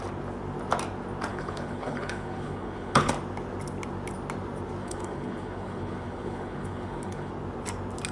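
Small plastic toy pieces clicking and tapping as they are picked up and handled, with one sharper click about three seconds in, over a steady low hum.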